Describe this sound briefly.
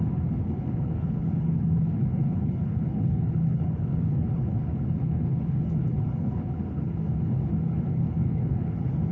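Jet airliner cabin noise in cruise flight: a loud, steady, deep drone with a few faint steady tones above it.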